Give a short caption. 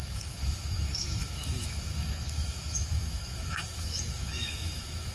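Outdoor forest ambience.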